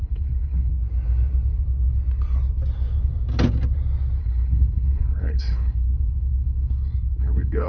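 Ford 390 V8 of a 1974 Ford F-250 idling, heard from inside the cab as a steady low rumble. About three and a half seconds in, a single sharp clack as the parking brake release handle under the dash is pulled.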